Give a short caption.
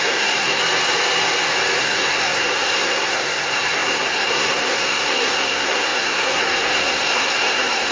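A few light clicks.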